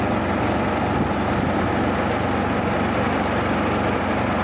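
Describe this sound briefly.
Yanmar mini combine harvester running while it cuts standing grain: a steady engine drone mixed with the noise of its cutting and threshing machinery, growing a little louder as the machine comes closer.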